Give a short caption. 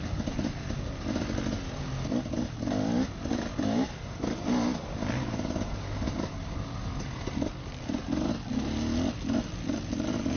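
Off-road enduro motorcycle engine running as it is ridden.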